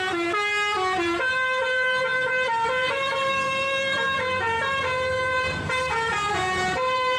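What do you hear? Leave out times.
Telolet 'basuri' multi-tone bus horn playing a loud tune.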